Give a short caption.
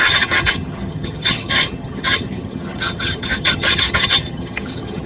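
Exhaust valve of a Briggs & Stratton 5 hp flathead engine being lapped into its seat with grinding compound: a lapping stick spun back and forth between the palms.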